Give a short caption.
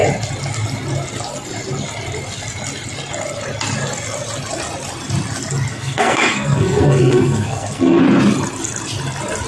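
Fish curry in a clay pot bubbling and sizzling as it simmers down, with indistinct voices talking in the background.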